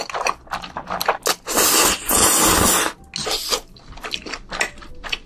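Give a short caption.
Black bean sauce noodles being slurped and chewed close to the microphones.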